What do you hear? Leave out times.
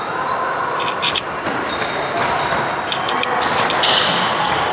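Game sounds of an indoor tchoukball match: a ball bouncing in scattered sharp knocks over the steady background noise of the sports hall.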